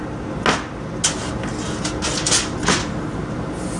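Metal tongs clicking and clanking against a metal wire rib rack and foil tray as smoked beef ribs are lifted off: several separate sharp clicks over a steady background hum.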